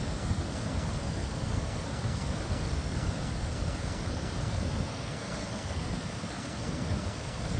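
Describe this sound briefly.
Large glacier-meltwater waterfall pouring down rocky tiers: a steady, loud rush of water.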